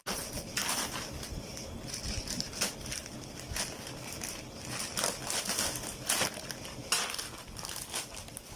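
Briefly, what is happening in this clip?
Plastic courier mailer bag being torn open and crinkled by hand.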